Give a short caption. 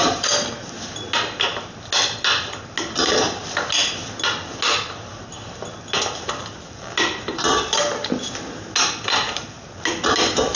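Socket ratchet clicking in quick runs, over and over with short pauses, as the 17 mm main bearing cap bolts are spun out of a cast iron engine block, with light metal clinks.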